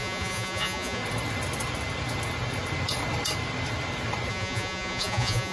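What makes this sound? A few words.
cooking pot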